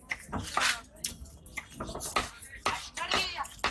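Cleaver chopping hamour (grouper) flesh against a wooden chopping block: about six sharp chops, unevenly spaced.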